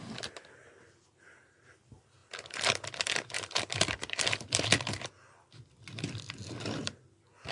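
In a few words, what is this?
plastic bag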